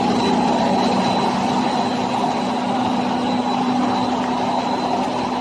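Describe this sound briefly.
Corn puff snack production line machinery running steadily.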